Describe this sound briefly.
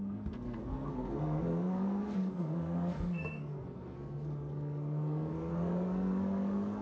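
Mitsubishi Lancer Evolution's turbocharged four-cylinder engine at racing pace, heard from inside the cabin.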